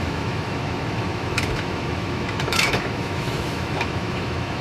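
A few light clicks and taps of hands fitting a new metal fuel filter and its line fittings into place under a BMW E39 M5, the loudest a little past the middle, over a steady low hiss.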